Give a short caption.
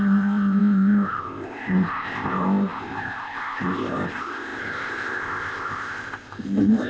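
Lada rally cars' four-cylinder engines revving hard, one car after another, the pitch climbing and dropping again and again as they lift off and accelerate through a tight slalom. Tyres scrub and skid under the sideways driving.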